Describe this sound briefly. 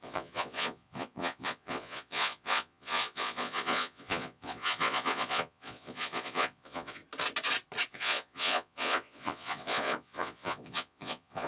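Scissor blade scraped along the edge of a sheet of paper in many quick, irregular strokes, distressing the edge to give it a worn, frayed look.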